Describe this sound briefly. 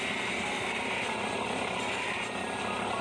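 A motor-driven grinding wheel running with a balisong's handle pressed against it, giving a steady rubbing, grinding noise as the handle is shaped.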